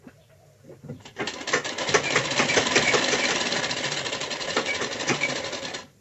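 Sewing machine running, stitching through two layers of sleeve fabric, with a fast, even clatter of needle strokes. It starts about a second in and eases off gradually toward the end.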